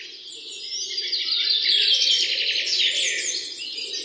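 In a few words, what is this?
tractor engine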